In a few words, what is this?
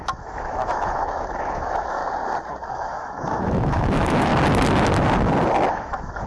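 wind noise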